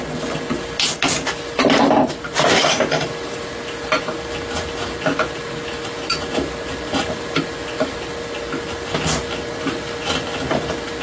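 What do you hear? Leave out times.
Light, sharp tapping strikes on a wooden rebate plane as its mouth is trimmed straight.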